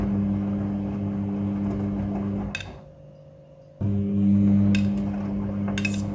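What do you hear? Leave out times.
Midea front-loading washing machine tumbling a load of laundry.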